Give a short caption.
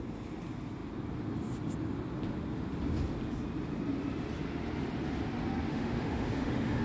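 Montreal Metro Azur (MPM-10) train.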